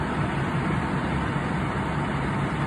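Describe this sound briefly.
Fire engine's diesel engine running steadily while it pumps water to the hose lines: a continuous, unchanging low hum.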